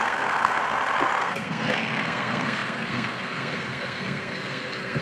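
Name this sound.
toy train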